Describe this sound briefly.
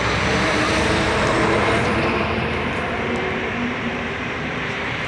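Street traffic.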